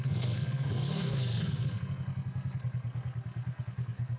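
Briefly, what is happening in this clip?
Polaris RZR side-by-side's engine running.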